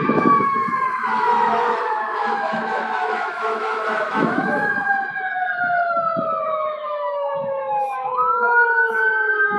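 Approaching fire truck's wailing siren, a slow wail that falls in pitch, rises again about halfway through, falls, and rises once more near the end, over the rumble of passing traffic.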